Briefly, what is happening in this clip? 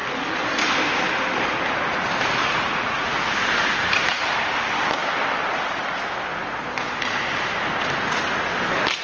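Ice hockey skates scraping across the ice in a steady hiss, with sharp clacks of sticks hitting the puck several times.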